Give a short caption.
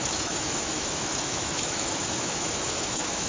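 Heavy rain falling steadily on a garden lawn and tree leaves, a dense, even hiss.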